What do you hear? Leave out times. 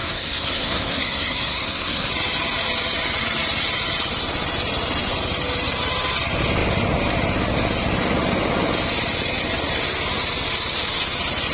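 Homemade engine-driven bench circular saw ripping a teak log into planks, the large blade cutting with a loud, steady hiss over the engine.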